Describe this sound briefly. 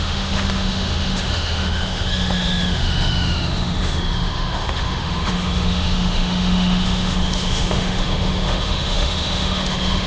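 Traxxas TRX-4 Sport RC crawler's electric motor and gear drive whining as it crawls, the whine rising and falling in pitch with the throttle. Occasional light clicks and a steady low rumble lie underneath.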